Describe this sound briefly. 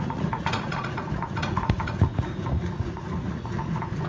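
A wooden stirring stick working a thick stinging-nettle (sisnu) mixture in an aluminium pot, with continual scraping and small knocks against the pot's sides and bottom over a steady low hum.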